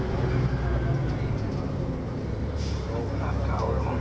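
City bus engine running with a steady low drone, heard from inside the passenger cabin, with faint passenger voices near the end.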